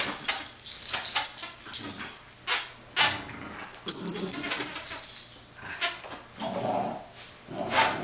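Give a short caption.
Two small dogs, a miniature schnauzer and a Yorkshire terrier, play-fighting over a toy: a quick string of sharp yips and short barks.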